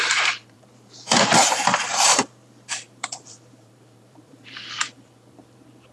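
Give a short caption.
Scattered clicks and taps with a few short rustling scrapes, as of a computer keyboard and mouse being handled while checking a message.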